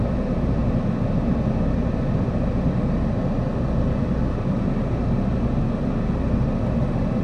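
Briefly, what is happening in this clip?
A car idling steadily while stopped, a constant low rumble that neither rises nor falls.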